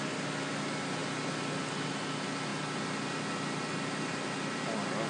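Mori-Seiki SL-15 CNC lathe running under power: a steady hum and hiss with a few faint steady tones, cutting off suddenly near the end.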